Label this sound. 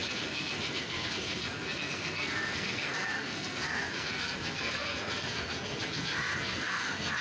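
bird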